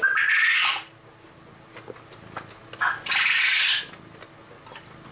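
Male quail calling twice, about three seconds apart: loud, harsh calls just under a second long, each opening with a short pitched note.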